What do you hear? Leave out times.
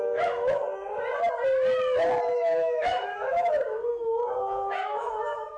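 Dogs howling in long, wavering, overlapping howls that go on almost without a break.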